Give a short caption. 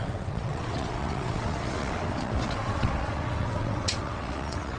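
Steady low rumble of a motor vehicle, with a few sharp clicks.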